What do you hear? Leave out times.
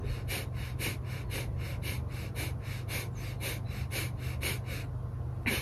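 Breath of fire.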